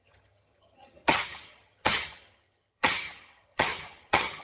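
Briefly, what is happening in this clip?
Six handgun shots fired during a practical shooting stage.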